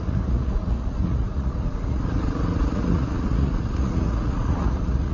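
Honda XR650R's single-cylinder four-stroke engine running steadily, heard through a dense low rumble.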